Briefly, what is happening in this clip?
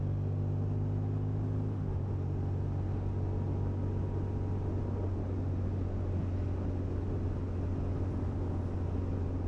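2006 Ducati Monster 620's air-cooled L-twin engine running steadily at cruising speed.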